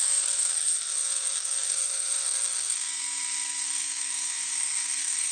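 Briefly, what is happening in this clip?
Electric angle grinder with an abrasive disc grinding rust off a steel knife blade: a steady motor whine over a high hiss of the disc on the metal. Its pitch and loudness jump abruptly several times.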